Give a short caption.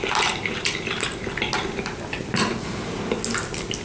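Close-miked chewing and mouth sounds of a man eating.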